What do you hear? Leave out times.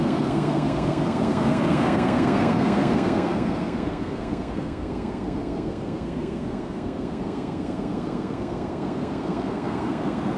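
Sea waves washing on a shore.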